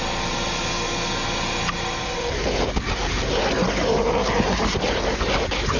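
Vacuum cleaner motor running steadily, with a spray hiss from an aerosol can on the trunk carpet early on. About two and a half seconds in the sound changes to the vacuum hose nozzle being dragged over carpeted seatbacks, with rustling and scraping.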